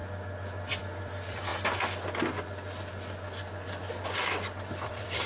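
Room tone in a pause of speech: a steady low hum, with a few short soft rustling or breathing noises, the longest about four seconds in.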